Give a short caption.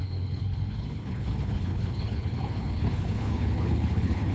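Low-floor light-rail tram pulling out and running away along the track.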